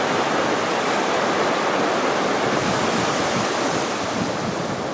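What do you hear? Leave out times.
Ocean surf breaking and washing up a sandy beach: a continuous rushing hiss of waves.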